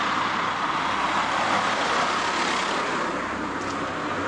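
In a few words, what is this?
car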